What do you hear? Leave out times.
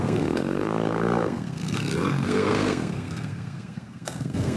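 Pit bike engines revving up and easing off over and over as the bikes are ridden over dirt jumps.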